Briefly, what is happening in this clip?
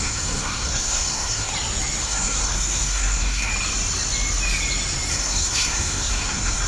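Wild birds calling.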